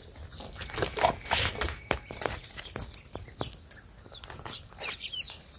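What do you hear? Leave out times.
Ducklings foraging: faint, scattered short high peeps with soft clicks and rustles from pecking at the ground.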